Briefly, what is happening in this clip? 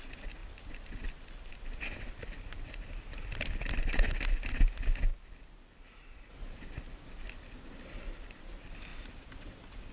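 Footfalls and brushing through dry prairie grass picked up by a body-worn camera, with wind on the microphone.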